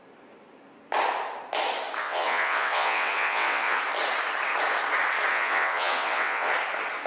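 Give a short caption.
A violin's final note rings out and dies away.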